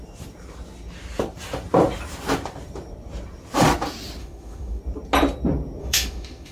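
A series of separate metallic clinks and knocks from hand tools and sockets being picked up and handled, the loudest about one and a half seconds in.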